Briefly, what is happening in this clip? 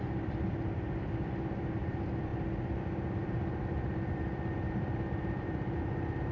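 Running sound from aboard a KiHa 261 series 5000-subseries diesel railcar: the diesel engine drones steadily under way with rail noise.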